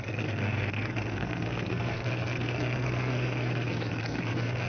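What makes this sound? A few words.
scooter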